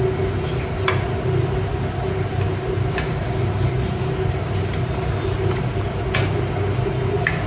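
A ladle stirring thick sambar in a stainless steel pressure cooker, knocking sharply against the pot about four times, over a steady low hum.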